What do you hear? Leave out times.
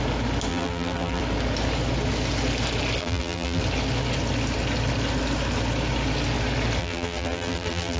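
Pork pieces frying in oil in a nonstick pan: a steady sizzle with many small crackles throughout.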